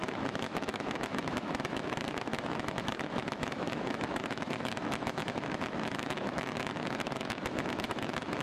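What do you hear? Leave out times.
Dense barrage of aerial fireworks: rapid bangs and crackling running together without a pause.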